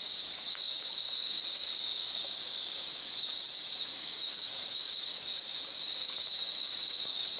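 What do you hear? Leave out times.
Insects calling in a steady high-pitched chorus.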